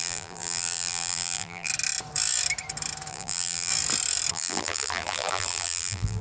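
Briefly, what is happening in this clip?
Centrepin reel's ratchet check clicking in irregular bursts as a hooked fish pulls line, mixed with water splashing as the fish fights near the surface.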